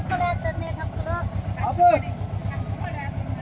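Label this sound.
tractor engine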